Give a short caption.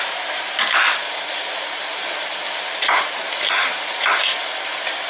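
Knife chopping an onion on a wooden cutting board, about six sharp knocks at uneven spacing, over the steady hiss of bacon and shallots sizzling in a frying pan.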